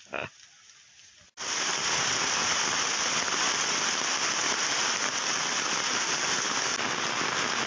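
Heavy rain pouring onto open water, a loud, steady, dense hiss that starts abruptly about one and a half seconds in. Before it come two short bursts of a voice.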